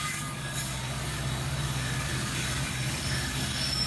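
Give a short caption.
Norfolk Southern SD70ACe diesel-electric locomotives passing close by, their EMD two-stroke diesel engines running with a steady low drone. Over it come the clatter and hiss of the wheels on the rails and faint high wheel squeals.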